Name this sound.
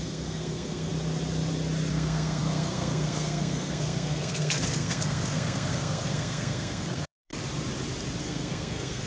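engine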